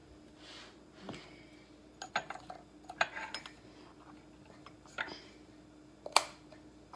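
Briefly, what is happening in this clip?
Plastic spice jars, their lids and a plastic measuring spoon being handled on a countertop: scattered clicks, taps and clinks, with a few louder knocks.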